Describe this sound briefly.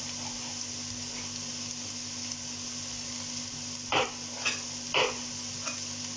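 Knife cutting monkfish on a plastic cutting board.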